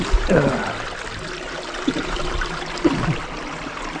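Small forest creek trickling over stones and leaf litter, with faint voices twice in the background.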